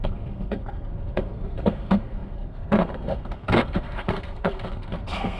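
Skateboard session sounds on concrete: about a dozen sharp clacks and knocks of boards hitting the ground, coming irregularly, over the low rumble of wheels rolling.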